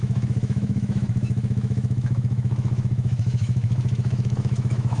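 Small motorcycle engine running steadily at low, even revs, its firing pulses in a rapid, regular beat.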